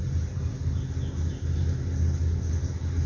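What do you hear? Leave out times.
Steady low background rumble with a faint hum running through it.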